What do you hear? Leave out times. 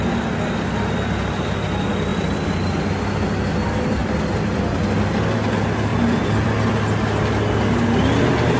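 Tracked rice combine harvester running steadily under power.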